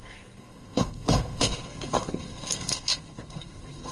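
Walnuts being cracked by striking them with a flat hand-held stone: a series of sharp, irregular knocks and cracks starting about a second in, the hardest strikes coming close together near the start.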